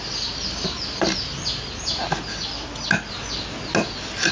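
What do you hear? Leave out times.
Hands sloshing pieces of salted fish in a basin of water.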